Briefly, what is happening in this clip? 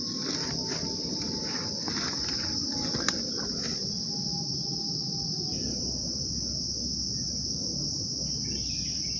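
Steady chorus of night insects (crickets and katydids) with a continuous high-pitched drone.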